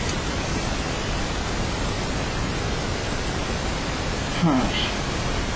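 A steady hiss with no rhythm or tone in it, with a short spoken "huh" near the end.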